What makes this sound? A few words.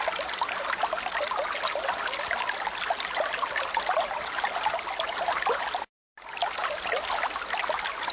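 robin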